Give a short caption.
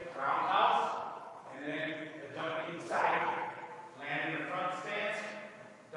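A man's voice talking.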